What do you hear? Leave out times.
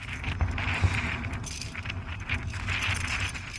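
Trad climbing rack of carabiners and cams jangling and clinking as the climber moves up the crack, over a steady hiss and low rumble.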